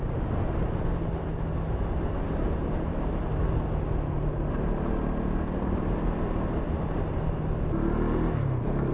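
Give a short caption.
Kawasaki ZX-10R's inline-four engine running at highway speed under heavy wind rumble on the microphone.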